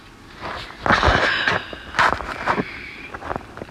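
A person's breath near the microphone: a long breathy exhale about a second in, with a few short clicks and small handling noises.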